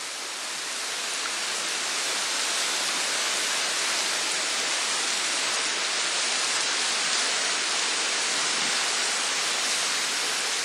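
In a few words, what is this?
river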